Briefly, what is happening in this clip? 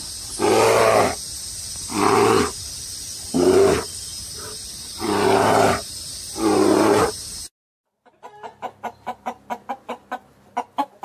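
Animal calls from three clips in turn.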